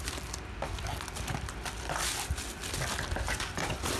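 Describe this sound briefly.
Plastic bubble-wrap packaging crinkling and crackling as it is handled, in irregular bursts, with light knocks of a cardboard box being moved.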